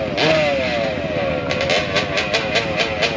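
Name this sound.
engine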